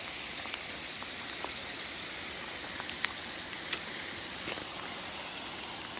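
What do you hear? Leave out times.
Steady hiss of rain falling, with scattered faint ticks of drops.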